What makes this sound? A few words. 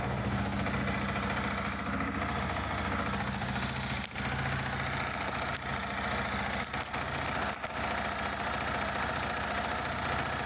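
motorcycle engine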